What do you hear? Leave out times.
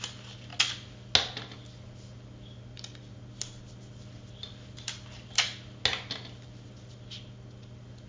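Hands pressing and smoothing clear tape over the seams of large cardstock pieces: scattered crinkles and taps of the paper at irregular intervals.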